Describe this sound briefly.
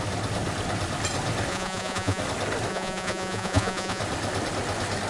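Tour boat engine idling: a steady low hum with a rumble, constant throughout.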